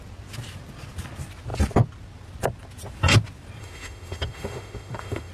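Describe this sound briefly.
A cleaver knocking on a wooden chopping board.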